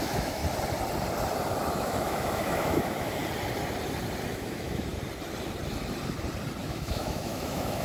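Small ocean waves breaking and washing up on a sandy beach, with wind buffeting the microphone. A brief thump about three seconds in.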